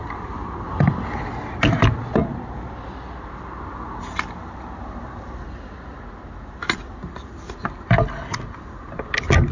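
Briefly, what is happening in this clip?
Sharp clicks and knocks from handling a Brno-made Persian Mauser bolt-action rifle on a table.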